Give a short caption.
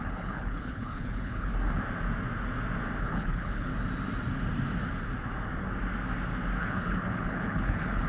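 Steady rush of airflow over a helmet-mounted GoPro in paraglider flight: a low rumble under an even hiss.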